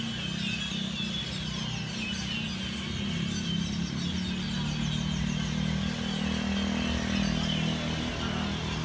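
Many birds chirping at once in the trees, short high calls overlapping continuously, over a steady low hum.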